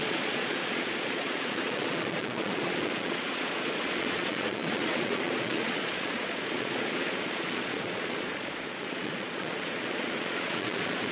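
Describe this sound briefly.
Ocean surf washing onto a beach.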